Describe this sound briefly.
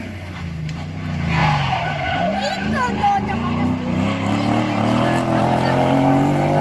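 Rally car engine revving hard, its pitch climbing and dropping again and again as it is driven sideways through the tyre-marked course, with tyre squeal over it.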